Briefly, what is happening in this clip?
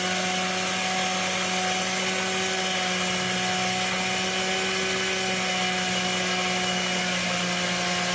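Pneumatic belt sander grinding and polishing a turning steel train axle journal: a steady whine over a hiss.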